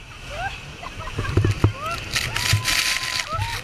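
Passengers on a tour speedboat shrieking and shouting in short rising calls, one held long, as the boat runs into the heavy spray of Iguazú Falls; the rush of falling water and spray on the boat swells loud about halfway through.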